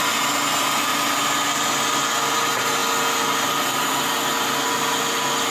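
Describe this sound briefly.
Small CNC router's spindle running steadily at about 3,000 RPM.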